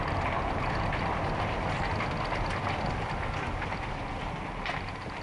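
A vehicle moving along: a steady low rumble with scattered small clicks and rattles, easing slowly in level.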